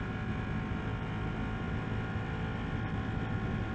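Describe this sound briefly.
Ducati 1199 Panigale S's Superquadro V-twin running on the road at a steady, constant pitch. It is cruising at speed under light throttle, with wind and road noise underneath.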